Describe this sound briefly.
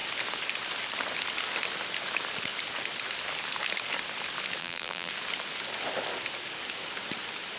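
Falling snow pattering on dry reeds and dead leaves in a wetland: a steady soft hiss with many small scattered ticks, much like light rain.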